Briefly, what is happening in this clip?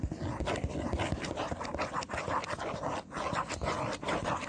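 Fingers scratching and tapping on a Funko Pop box held close to the microphone: a dense, irregular run of small scratches and taps.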